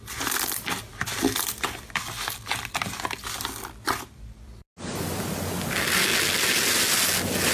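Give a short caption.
A hand kneading and squeezing green slime in a plastic bowl, giving a run of sharp pops and crackles. After a brief gap, a hand presses down on crunchy bead-textured slime.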